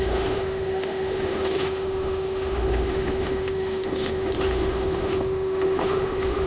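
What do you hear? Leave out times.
RC scale crawler's small electric motor and gears whining steadily as it crawls over bare rock, with scattered ticks and clicks of tyres and chassis on stone.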